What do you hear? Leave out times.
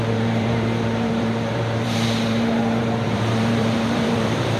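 R160 subway train standing at a station platform with its doors open, its onboard equipment humming steadily over platform noise.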